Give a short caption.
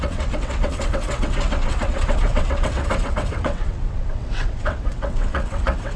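Foil-covered impression key being worked back and forth inside a Kale 164 CECM lock cylinder, rocking against the pins so they mark the foil.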